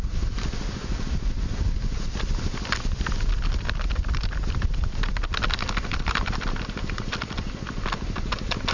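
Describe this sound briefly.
Eggs being beaten in a stainless steel bowl.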